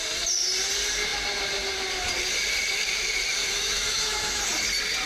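OTL Storm electric go-kart's motor whining under power, its pitch drifting gently up and down with speed, over a steady rush of tyre and air noise. A brief high squeal about half a second in.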